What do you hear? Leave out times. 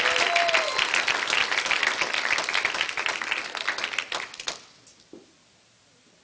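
Audience applauding.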